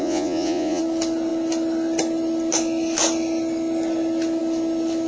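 Plastic circuit-kit parts clicking as they are pressed onto the base grid: a few light clicks, then two sharper snaps a little after two seconds in. A steady hum runs underneath.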